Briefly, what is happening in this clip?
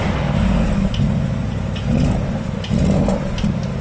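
Audi RS Q8's twin-turbo V8 running at the exhaust tip, engine still cold, idling with several short blips of the throttle that make the exhaust note swell and drop back.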